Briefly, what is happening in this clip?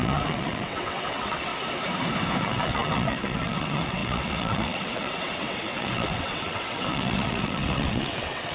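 Freight train's tank wagons rolling past at close range, their wheels clattering over the rail joints in an uneven rhythm.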